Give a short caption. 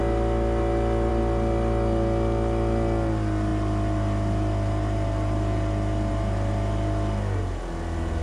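A small boat's engine running under way, loud and steady.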